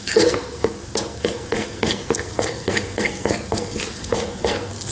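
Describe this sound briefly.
A metal fork mashing and stirring a thick almond-butter and powder paste in a ceramic bowl.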